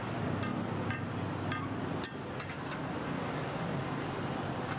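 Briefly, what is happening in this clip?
Roti frying in oil on a flat round griddle, sizzling steadily, with irregular sharp clicks and taps of a metal spatula against the pan. Road traffic runs underneath.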